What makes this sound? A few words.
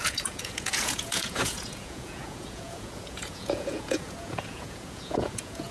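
egg cracking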